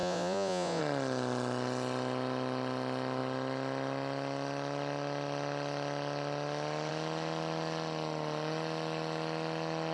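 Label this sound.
fire pump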